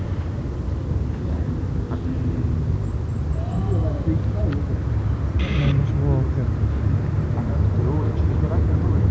Brands Hatch GP Circuit, West Kingsdown, Longfield, UK - WSB 2003 ... superbike qualifying ...
world superbikes 2003 ... superbike qualifying ... one point stereo mic to minidisk ... time approx ...